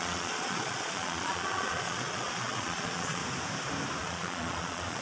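Steady, even rushing noise with no distinct events, the ambient roar of a covered vehicle terminal.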